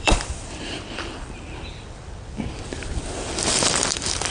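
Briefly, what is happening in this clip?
Axe chopping branches off a fallen conifer: about half a dozen sharp, irregularly spaced strikes, with rustling and snapping of green needled branches in between.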